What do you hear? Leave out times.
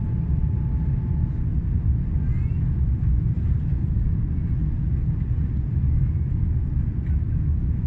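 Jet airliner cabin during the takeoff roll: a steady, loud rumble of the engines at takeoff thrust and the wheels on the runway.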